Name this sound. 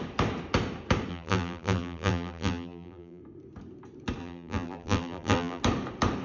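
power hammer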